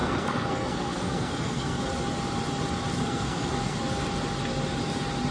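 A pot of beef stew with carrots and potatoes boiling hard: a steady rushing, bubbling noise, with a thin steady tone running under it.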